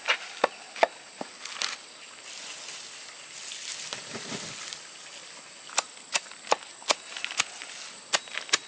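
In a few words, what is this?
chopping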